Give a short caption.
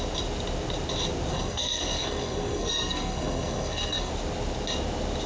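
A tool clinking and tapping against the inside of a round glass florarium bowl while substrate and fabric liner are pushed into place: about ten light, irregular clinks that ring briefly.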